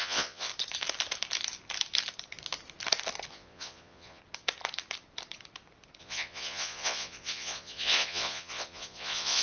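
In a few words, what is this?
foil wrapper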